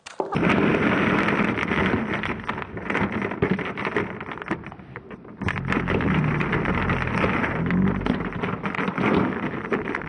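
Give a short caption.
A large batch of glass marbles pouring out of a plastic tub, clattering against each other and the tub.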